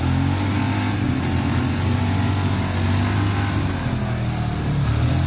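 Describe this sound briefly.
Quad (ATV) engines running close by, revving up and falling back a few times while a stuck quad is pushed through deep mud.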